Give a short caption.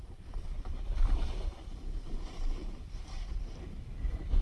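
Snowboard sliding and scraping over snow while riding.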